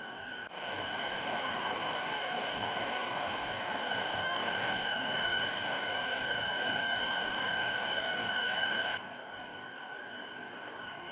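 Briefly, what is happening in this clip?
Machinery of a kinetic sculpture of pipes and liquid-filled tubes running.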